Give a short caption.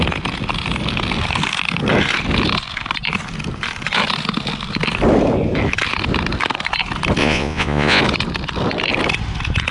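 Long-distance ice skates on natural lake ice: the blades scrape and hiss across the ice in repeated strokes, with crackling scratches.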